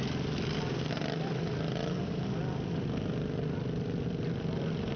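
Riding lawn mower engine running steadily at speed, heard close up from a camera mounted on the mower.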